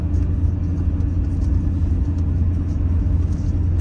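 Steady low drone of engine and road noise heard inside the cab of a moving van.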